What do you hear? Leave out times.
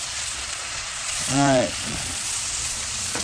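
Shredded hash browns and chicken tenders sizzling on a Blackstone steel flat-top griddle at medium heat, a steady frying hiss.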